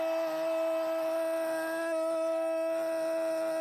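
A single long note held at one steady pitch with a stack of overtones, sounding without a break.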